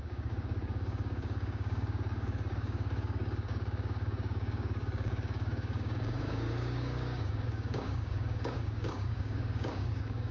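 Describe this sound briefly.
KTM 450 SX-F single-cylinder four-stroke dirt bike engine running through an FMF Q4 Hex muffler. It comes in suddenly at a steady, loud note.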